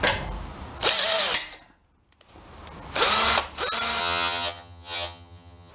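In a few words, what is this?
cordless drill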